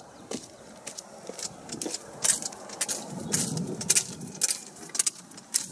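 Irregular sharp clicks and taps, with a low rumble that swells around the middle.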